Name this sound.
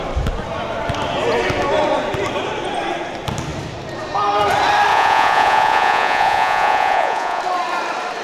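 basketball dribbling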